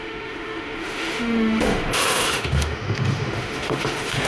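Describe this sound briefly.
Kitchen clatter at a sink: scattered knocks and clinks of dishes and utensils.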